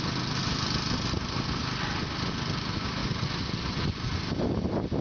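Small engine running steadily, driving a pontoon boat's homemade paddle wheels, which churn and splash the water. About four and a half seconds in, the high splashing hiss drops away and an uneven low rumble takes over.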